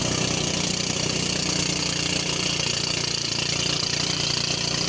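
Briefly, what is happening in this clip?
Motorised rice thresher running steadily: the engine's constant drone, with a continuous high hiss as rice stalks are fed through the spinning threshing drum.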